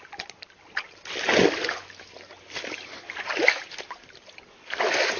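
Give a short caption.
Water splashing and sloshing in a few irregular bursts as a German wirehaired pointer swims with a large carp held in its mouth.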